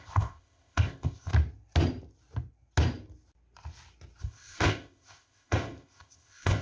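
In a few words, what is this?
dough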